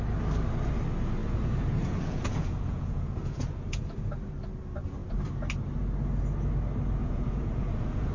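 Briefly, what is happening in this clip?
Truck running: a steady low engine and road rumble, with a few faint clicks scattered through it.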